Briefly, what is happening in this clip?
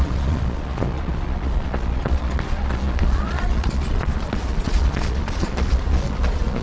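Street ambience: a steady low rumble with many irregular sharp clicks, like footsteps on pavement, and faint voices of people in the street.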